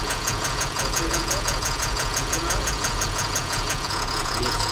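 Cummins ISBe 5.9-litre six-cylinder common-rail diesel idling at about 700 rpm, with a sharp, regular knock of about six a second. This is the abnormal sound that comes with white exhaust smoke, traced to a faulty number 6 injector.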